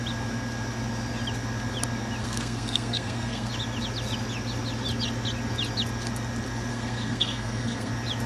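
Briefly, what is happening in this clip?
Young chickens peeping: many short, high chirps scattered throughout, over a steady low hum.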